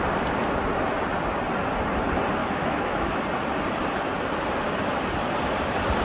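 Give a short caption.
Steady rush of sea surf washing on the shore, swelling and easing slowly, with wind rumbling on the microphone.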